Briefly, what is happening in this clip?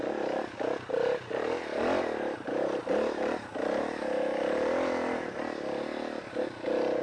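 Husqvarna FE250 four-stroke single-cylinder enduro motorcycle engine revving up and down under throttle while climbing a muddy trail, with short drops where the throttle is closed.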